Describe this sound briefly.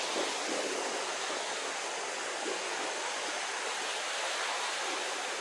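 Sea waves washing onto the beach: a steady rushing surf noise.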